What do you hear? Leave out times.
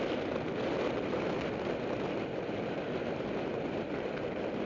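Steady rushing noise of a mountain bike riding fast down a dry dirt trail: tyres on loose dirt and rattle from the bike, mixed with wind on the camera microphone.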